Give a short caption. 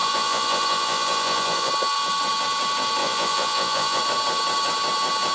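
Vintage Karger lathe spinning an 80 mm indexable-insert face mill through a steady cut across a block of scrap steel. A steady whine runs over a continuous rough cutting noise at an even level.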